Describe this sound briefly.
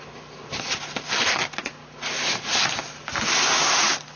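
Packaging being handled: irregular crinkling and tearing in a run of short crackly bursts.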